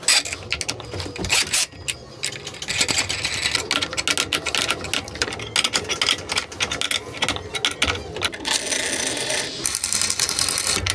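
Steel G-clamps and F-clamps being tightened by hand on a plywood glue-up: a quick, irregular run of metallic clicks and rattles from the clamp screws and handles, with a couple of short scraping stretches.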